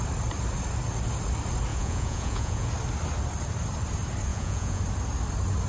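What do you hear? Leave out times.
Crickets trilling steadily in a continuous high-pitched drone, over a low rumble.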